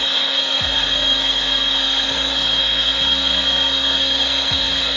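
Cordless heat gun running steadily, its fan blowing hot air with a high whine over an even hiss, shrinking heat-shrink tubing onto a wire.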